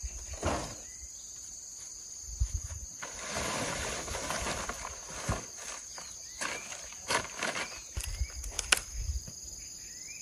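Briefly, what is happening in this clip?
Insects droning steadily at a high pitch, with scattered knocks and stretches of rustling.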